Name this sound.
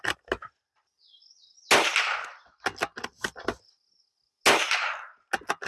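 rifle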